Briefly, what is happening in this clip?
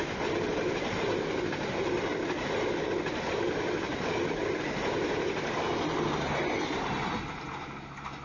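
Diesel-hauled KA Menoreh economy passenger train approaching and passing close by.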